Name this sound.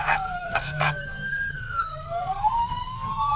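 siren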